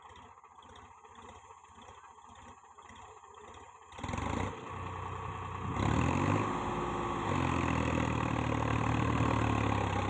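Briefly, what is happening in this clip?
Solis Yanmar 5015's three-cylinder diesel engine running at low speed.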